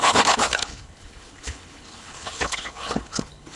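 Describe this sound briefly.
Folding hand saw cutting through a bark-covered branch with fast back-and-forth strokes. The sawing comes in runs.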